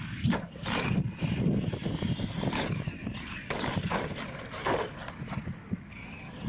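Radio-controlled monster truck's motor whining up and down in quick bursts of throttle as it is driven hard. Short knocks and thumps come from the truck's wheels and chassis hitting the dirt and ramps.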